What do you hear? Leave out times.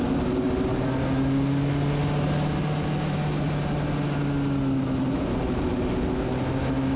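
Go-kart engine running loudly, its pitch repeatedly rising and falling as the kart accelerates and slows.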